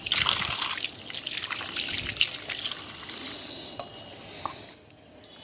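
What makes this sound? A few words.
water splashing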